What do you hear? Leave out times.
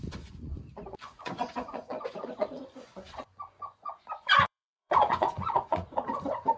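Chickens clucking and calling, a mixed flock of hens and roosters.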